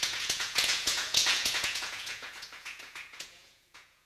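A short burst of hand clapping, many quick irregular claps that die away over about three and a half seconds.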